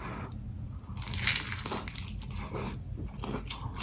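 A person biting into a fried chicken pot pie egg roll and chewing the wrapper, a string of crackly crunches with the loudest about one and a half seconds in.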